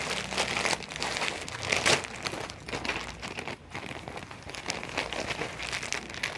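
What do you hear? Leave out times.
Clear plastic packaging crinkling as a packed cotton suit is handled, in irregular rustling bursts.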